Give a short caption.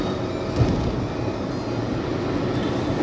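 Car driving along a road: steady road and engine noise heard from inside the cabin.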